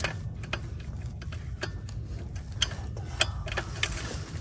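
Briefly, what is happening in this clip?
Hand ratchet clicking in quick, irregular runs of short strokes as a bolt is tightened, with a steady low hum underneath.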